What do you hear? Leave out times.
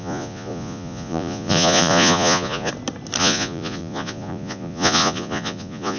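Clear plastic bags crinkling and rustling as model kit parts are handled in a cardboard box, with a few sharp knocks of plastic parts and box.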